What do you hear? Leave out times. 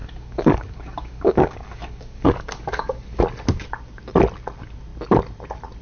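A person gulping down a drink from a 900 ml plastic bottle in one long chug.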